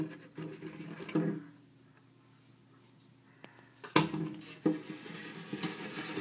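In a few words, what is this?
cricket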